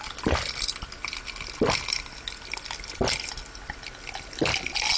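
Gulps of a drink from a glass mug: four swallows, about one every second and a half. Near the end there is a louder breathy noise.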